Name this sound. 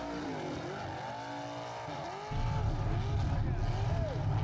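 truck engine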